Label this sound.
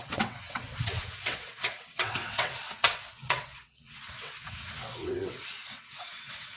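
water tap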